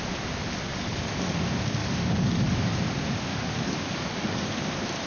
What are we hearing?
recording of light rain
storm, rain